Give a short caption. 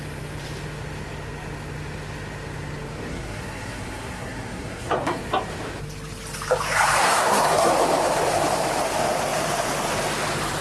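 Excavator's diesel engine running with a steady low hum while its bucket works in a pool of water and Orbeez.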